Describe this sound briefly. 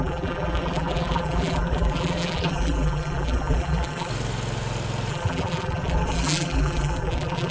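Subaru 7.0 single-cylinder engine on a mini bike, running steadily at a fairly even pitch through a ride. The owner says the engine still has a carburetion problem and is not as fast as it should be.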